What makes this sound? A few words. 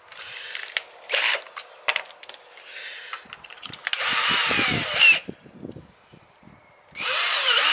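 drill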